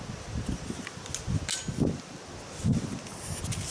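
Beeman P17 air pistol being handled and its top half swung open on its hinge: a few sharp clicks and dull knocks, the loudest knock near the end.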